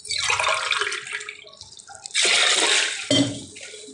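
Water poured from a steel tumbler into a pressure cooker holding horse gram, splashing in two pours with the second louder, followed at once by a short sharp knock.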